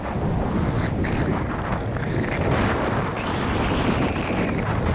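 Wind rushing over the microphone of a camera worn by a downhill skier, mixed with the hiss and scrape of skis on spring snow, growing rougher about a second in and again past the middle.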